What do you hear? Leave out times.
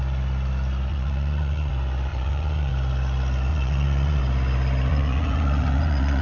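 Kubota MU4501 tractor's four-cylinder diesel engine running steadily under load while it drives a 7-foot Ambica rotavator through the soil.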